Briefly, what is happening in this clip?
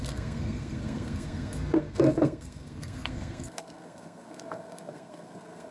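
Lukewarm water pouring from a glass measuring cup into a bowl of flour.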